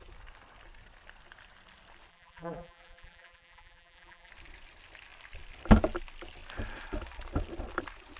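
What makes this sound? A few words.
ambient noise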